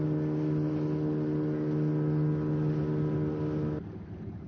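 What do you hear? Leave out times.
Fishing boat's outboard motor running at a steady low speed.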